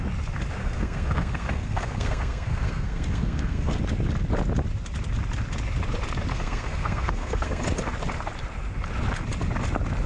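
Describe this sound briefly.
Mountain bike descending a downhill trail at speed: heavy wind rush on the microphone over tyres rolling on dirt and rock, with frequent short rattles and knocks from the bike.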